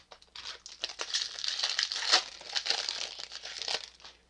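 Foil wrapper of a Pokémon card booster pack crinkling and crackling as it is handled and torn open by hand, starting about half a second in, loudest midway and dying away near the end.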